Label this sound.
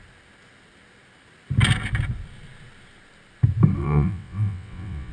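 air ratchet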